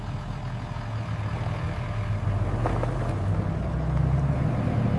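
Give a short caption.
Pickup truck accelerating hard out of loose gravel onto pavement.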